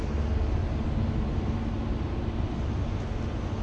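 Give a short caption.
Steady engine and road rumble inside the cabin of a moving vehicle, deep and even, with a low hum.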